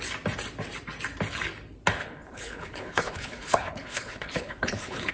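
A spoon stirring thick pumpkin pudding in a bowl, with irregular light taps and scrapes against the bowl several times a second.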